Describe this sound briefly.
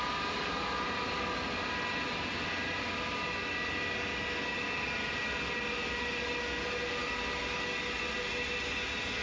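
Loud, steady drone of a tugboat engine room's running machinery.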